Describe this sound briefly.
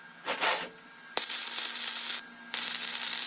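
MIG welder arc crackling and hissing in stop-start bursts while welding steel plate.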